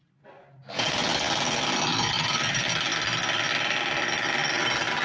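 Corded electric demolition hammer starts about half a second in and runs continuously, its chisel rapidly hammering into and breaking up a concrete floor.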